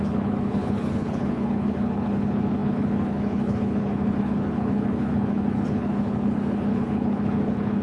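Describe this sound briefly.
Cabin sound of a moving route bus: the engine running steadily under a wash of road noise.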